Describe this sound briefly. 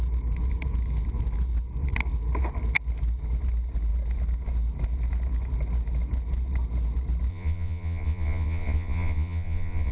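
Wind buffeting the microphone of a bicycle-mounted camera while riding, a loud steady low rumble.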